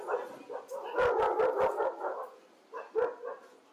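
A dog barking loudly: a bark at the start, a rapid run of barks about a second in, then more spaced-out barks near the end.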